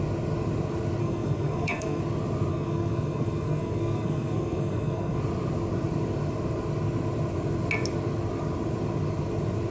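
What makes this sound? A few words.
hum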